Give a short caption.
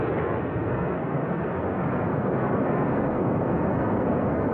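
Sukhoi Su-35 fighter jet's engines heard in flight.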